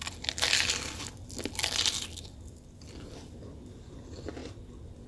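Crunchy panko-breaded fried jalapeño popper being broken open by hand: two loud crackling crunches of the fried crust, about half a second and two seconds in, then quieter crackling.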